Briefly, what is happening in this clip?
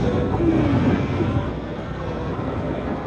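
Boat engine running at idle, a steady low sound, as the boat pulls slowly away from the dock.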